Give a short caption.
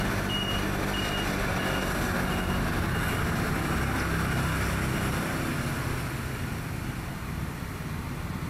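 Small scooter engine running under the rider, its pitch rising and falling repeatedly as it speeds up and slows in traffic.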